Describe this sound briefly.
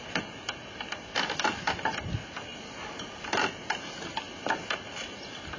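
Scattered light knocks, clicks and rustles of a person shifting from a wheelchair onto a cushioned wooden sun lounger and settling onto it.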